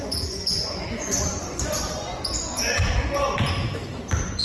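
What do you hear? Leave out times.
A basketball being dribbled and bouncing on a hardwood gym floor during play, with voices calling out and echoing around a large hall.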